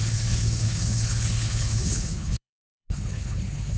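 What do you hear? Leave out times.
A steady low mechanical hum under a high hiss.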